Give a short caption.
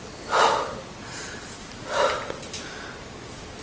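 A woman breathing hard through dumbbell Bulgarian split squats.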